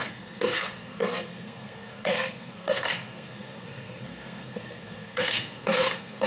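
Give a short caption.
A steel spoon scraping chili powder off a ceramic plate in short strokes, metal on ceramic.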